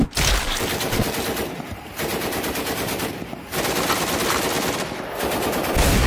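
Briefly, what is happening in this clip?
Sustained automatic gunfire from rifles and a belt-fed machine gun, long rapid bursts in a dense exchange of fire.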